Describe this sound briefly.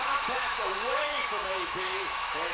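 NFL game broadcast playing quietly: commentators calling the play over steady stadium crowd noise.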